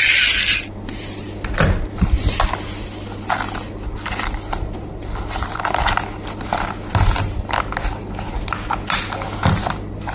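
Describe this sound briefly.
Hard plastic toy trains and cars being handled on a tabletop: scattered clicks, knocks and scrapes of plastic, over a faint steady low hum.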